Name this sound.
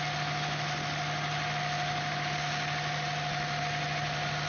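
tractor engine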